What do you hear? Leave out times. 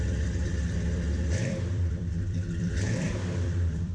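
1979 Chrysler Cordoba's 360 V8 running.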